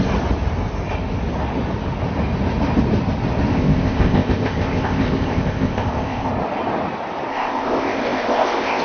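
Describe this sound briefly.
An express train's passenger coaches run past at speed without stopping, making a continuous loud rush of wheels on the rails.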